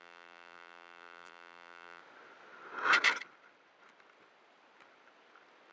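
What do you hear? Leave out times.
Steady sea and wind noise around a small open boat, with two loud short rushes of sound.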